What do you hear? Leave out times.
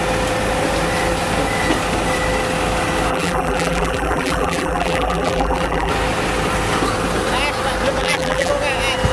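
Concrete pump and mixer truck running while concrete is pumped through the boom: steady engine rumble with a constant whine.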